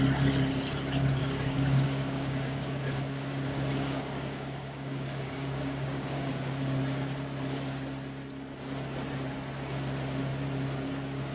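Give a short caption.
Mercury outboard motor driving a boat at speed: a steady engine hum over the rush of water and wind.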